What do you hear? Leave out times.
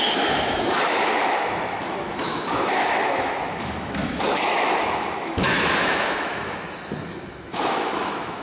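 Squash rally.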